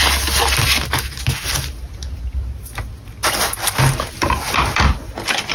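Paper scraps rustling and crinkling as hands shuffle and rummage through a pile of loose paper and ephemera, with a few sharp crackles and a quieter lull near the middle.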